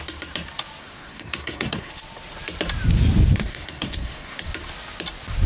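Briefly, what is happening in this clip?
Hand chisel paring into a wooden joint, in quick clusters of sharp clicks and snaps as the blade cuts the fibres and chips break away.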